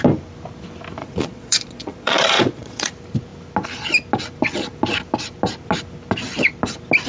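Shrink-wrapped trading-card boxes being handled: one is set down with a knock and the plastic wrap rustles. Then a Sharpie marker writes on the shrink-wrap in quick short strokes, several a second, some of them squeaking.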